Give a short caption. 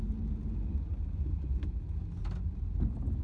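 Car driving on a wet road, heard from inside the cabin: a steady low rumble of engine and tyres, with a few faint ticks.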